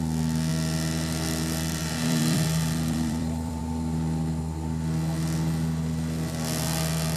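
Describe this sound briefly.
The turboprop engines and propellers of a Bombardier Dash 8-100, heard inside the cabin, give a steady low drone of propeller tones on the ground. A rushing hiss swells and fades several times over it.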